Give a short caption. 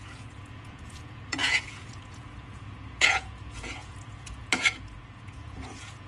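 Metal spoon stirring chicken fry in a frying pan.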